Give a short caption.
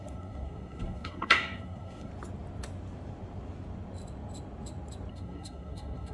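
Liquid dripping and lightly splashing into a rice cooker pot full of rice, tomato and broth: a few scattered drips.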